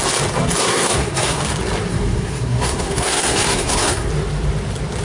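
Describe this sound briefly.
Riding gloves and their packaging rustling and crinkling as they are handled. There are three short rustles.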